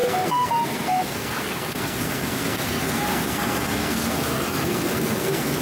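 Heavy rain pouring down onto a wet street, a steady dense hiss with no let-up.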